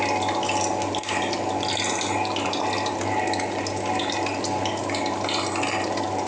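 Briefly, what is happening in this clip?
Potato slices frying in hot oil in a pan: a steady sizzle with fine crackling over a low, even hum.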